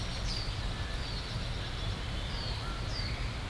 in the morning, Chicken sounds, Chirp